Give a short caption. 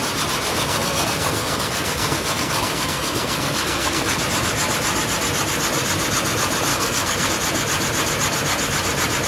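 A sawmill's horizontal log saw cutting lengthwise through a large tree trunk: a steady, unbroken rasp of the blade through the wood.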